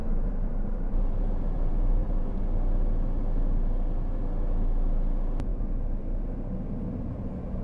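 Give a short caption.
A car driving, its steady engine and road rumble heard from inside the cabin.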